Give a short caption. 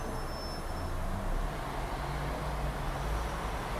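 Road traffic: a steady din of vehicle engines and tyres with a low engine hum throughout, and a few brief faint high squeaks.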